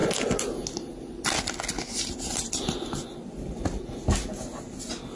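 Trading cards being handled by hand: soft slides and a few scattered light taps as the cards are shuffled and set down on the table.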